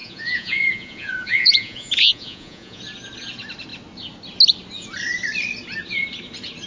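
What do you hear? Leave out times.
Several songbirds singing at once in a dense, overlapping chorus of warbles and trills.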